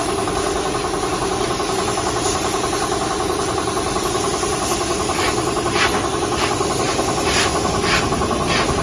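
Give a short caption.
Air compressor running steadily for spray painting.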